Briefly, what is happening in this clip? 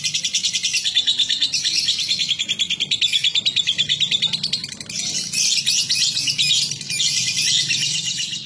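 Caged lovebirds singing in a long, fast, unbroken stream of high chirps.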